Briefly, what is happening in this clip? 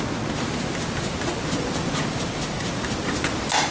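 Foam blending sponge being rubbed and dabbed over paper card, a faint scratchy rustle of many small ticks.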